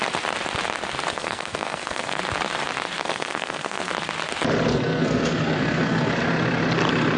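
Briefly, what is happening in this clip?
Rain falling.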